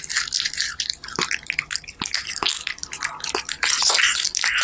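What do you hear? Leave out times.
A cat chewing and biting raw meat close to the microphone: a busy, continuous run of quick clicks and smacks from its mouth and jaws.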